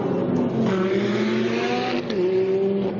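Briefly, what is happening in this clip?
Race car engines running past on the circuit, several engine notes rising and falling in pitch.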